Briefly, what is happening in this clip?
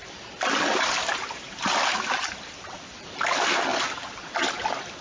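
Water splashing as a person wades through a shallow river pushing a floating rucksack.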